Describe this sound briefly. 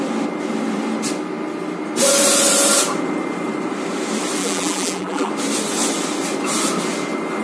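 GCC Jaguar vinyl cutting plotter at work, its motors whirring as the carriage and rollers move the cutting head and the printed vinyl sheet back and forth.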